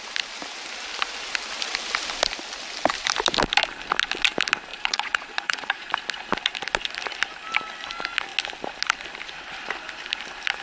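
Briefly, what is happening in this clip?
Rain falling.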